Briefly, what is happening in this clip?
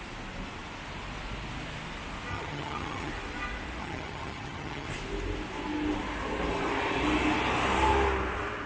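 Street traffic: a steady rumble of cars on the road.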